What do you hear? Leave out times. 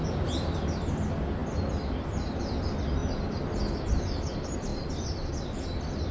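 A dense chorus of small birds chirping rapidly and without pause, over a steady low rush of gentle surf.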